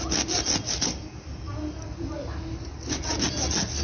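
A grass carp being cut on a boti, its scaly body drawn against the curved blade in quick rasping strokes: a run of about seven strokes in the first second and another short run near the end.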